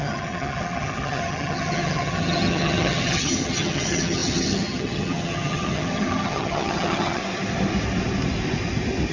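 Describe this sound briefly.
TasRail diesel-electric freight locomotives (TR11 and TR08 leading, 2051 and 2054 behind) running past at a slow 30 km/h, their engines humming steadily.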